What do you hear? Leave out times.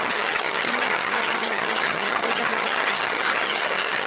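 A roomful of people applauding, with steady, dense clapping.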